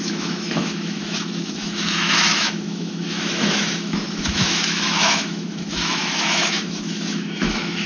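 Gloved fingers rubbing black grout into subway-tile joints: several scratchy rubbing strokes, each about half a second to a second long, over a steady low hum.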